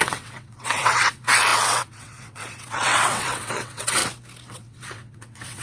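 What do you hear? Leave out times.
Cold Steel Finn Wolf folding knife with an AUS-8 steel blade slicing through sheets of printer paper, about eight separate papery slicing strokes. The paper is a test of the edge's sharpness, and the blade cuts it cleanly.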